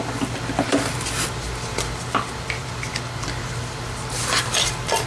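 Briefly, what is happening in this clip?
Scattered light clicks, taps and short rasping scrapes from handling cross-stitch work: needle, thread and fabric.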